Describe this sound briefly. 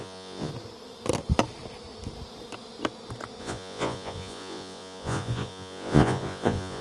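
Honey bees buzzing in a steady faint hum, broken by scattered sharp knocks and clicks from plastic buckets and their lids being handled.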